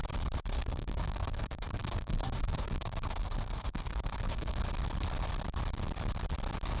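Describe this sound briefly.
Loud, steady wind rush over a helmet-mounted microphone on a Honda CB750 motorcycle at road speed, with the bike's engine and road noise underneath.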